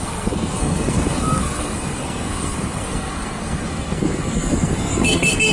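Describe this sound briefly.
Stop-and-go traffic in a jam: engines running steadily.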